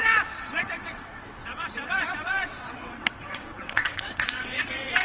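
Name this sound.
cricket bat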